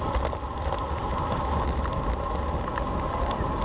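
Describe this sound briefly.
Road bicycle being ridden: a steady rumble of tyres on the road and rushing air, with scattered small clicks and rattles.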